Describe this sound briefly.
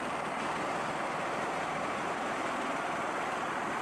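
MV-22 Osprey tiltrotor's engines and rotors running: a steady rushing noise that changes suddenly several times. It carries faint steady whining tones for a stretch early on.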